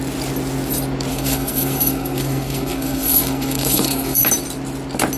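Small charms and bones clinking and rattling against each other as they are shaken out of a burlap sack, with a few sharper clicks in the second half.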